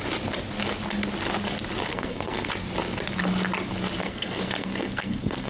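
Close-miked chewing of crisp, breaded fried food, with many short crunchy clicks and wet mouth sounds.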